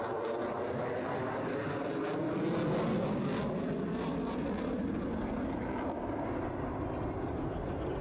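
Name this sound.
jet fighter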